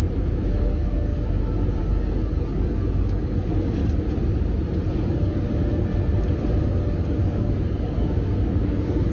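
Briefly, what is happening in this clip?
Airbus A320-family jet airliner's cabin noise from a window seat over the wing: the steady, loud, low rumble of the turbofan engines and the airflow over the fuselage in flight, with faint steady hums above it.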